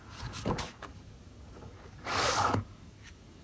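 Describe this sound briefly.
Hands handling a leather traveler's notebook cover and its paper insert: soft rubbing and rustling.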